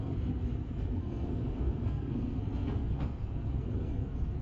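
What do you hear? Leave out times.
Wheels of an LHB passenger coach rumbling and clattering over a steel truss railway bridge, heard from aboard the moving train: a loud, steady low rumble with irregular sharp clicks from the rail joints and bridge deck.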